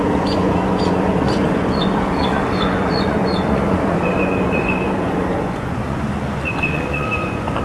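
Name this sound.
boat engine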